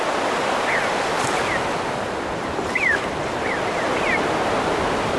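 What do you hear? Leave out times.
Small waves washing and hissing up a sandy beach.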